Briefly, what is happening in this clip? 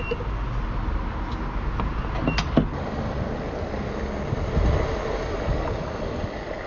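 Gasoline pump filling a car's fuel tank.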